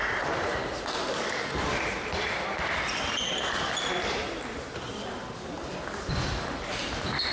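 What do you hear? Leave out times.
Indistinct voices echoing in a large sports hall, with scattered sharp clicks and high pings of table tennis balls bouncing on tables and bats.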